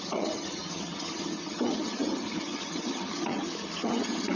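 Marinated chicken pieces dropping from a plate into a hot pan of onion masala and starting to sizzle, a steady frying hiss broken by about five sharp clicks of a steel spoon scraping against the plate and pan.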